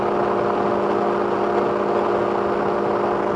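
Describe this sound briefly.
Two-stroke engine of a flex-wing microlight trike running steadily in flight, a continuous drone, with the rush of air over the open pod.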